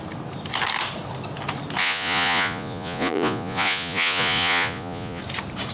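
Cordless power tool running in a few short bursts to back out camshaft bearing-cap bolts on a cylinder head, with sharp metallic clicks and taps between the runs.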